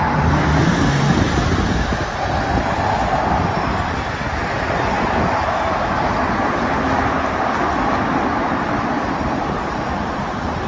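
Steady city traffic noise, a continuous even rumble of road vehicles with no single event standing out.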